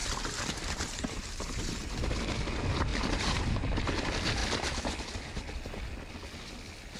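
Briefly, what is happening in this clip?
Mountain bike being ridden over a wet, muddy trail: wind buffeting the microphone over the rumble of the tyres, with frequent clicks and knocks as the bike rattles over roots and bumps.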